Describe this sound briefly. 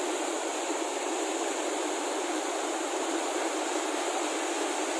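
Mountain stream rushing over boulders in white-water rapids: a steady, even rush of water.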